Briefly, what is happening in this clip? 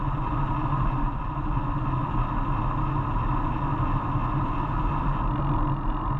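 Steady wind and road rumble picked up by a bicycle-mounted action camera while riding in a group.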